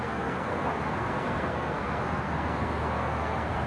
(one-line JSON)
{"title": "Rest Area No. 22 I-75 Southbound, Monroe County, GA, USA - Rest Stop Ambiance", "date": "2021-12-23 12:41:00", "description": "A recording of a rest stop in which cars and trucks can be heard pulling in and out. Given the close proximity to the highway, the roar of traffic is constant. Some minor processing was done in post.\n[Tascam Dr-100mkiii, on-board uni mics]", "latitude": "32.97", "longitude": "-83.83", "altitude": "148", "timezone": "America/New_York"}